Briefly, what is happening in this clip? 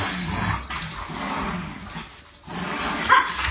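Dogs growling almost without a break while tugging on a rope toy.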